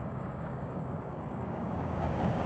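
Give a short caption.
Road traffic.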